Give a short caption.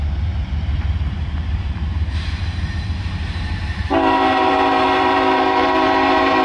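Diesel freight locomotive approaching with its engines rumbling, sounding a multi-note horn in two long blasts.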